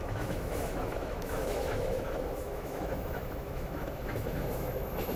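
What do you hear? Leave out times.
JR 415 series electric train running, heard from inside the car: a steady rumble of wheels on track, with scattered rail-joint clicks.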